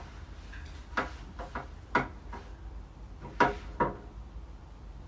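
Ceiling fan blades and housing knocking and clicking as the blades are held and wiped by hand: a handful of irregular light knocks, each ringing briefly, the loudest about three and a half seconds in.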